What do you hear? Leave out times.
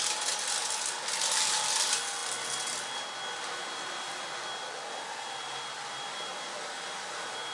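Cecotec Conga Popstar 4070 H2O cordless stick vacuum running in turbo mode.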